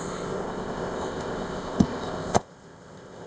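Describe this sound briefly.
Containers and items knocking and clinking as someone rummages in a refrigerator, over a steady low hum.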